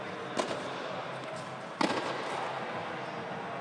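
Tennis ball struck during a rally: two sharp knocks about a second and a half apart, the second louder, each ringing briefly in the large indoor court, over a steady background hiss.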